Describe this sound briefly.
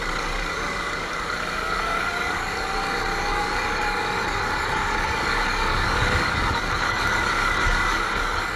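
Racing kart engines running, their pitch rising several times as karts accelerate, over a continuous drone of other karts on the track.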